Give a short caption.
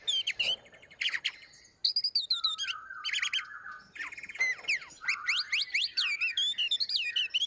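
A chorus of many small caged songbirds chirping and singing together: quick high twitters and trills overlapping almost without pause, with two brief lulls.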